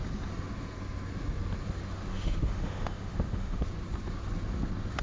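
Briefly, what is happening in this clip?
A car driving along: steady engine and road rumble, with wind buffeting the microphone.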